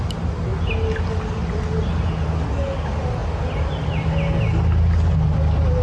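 Kayak drifting on a slow river: a steady low rumble of water against the hull, growing louder about four and a half seconds in, with birds chirping in short phrases.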